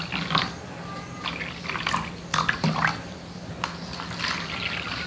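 Salt water poured from a jug into the small plastic compartments of a homemade copper-aluminium salt-water battery, in short, faint trickles and splashes with a few light clicks: the cells being filled one by one.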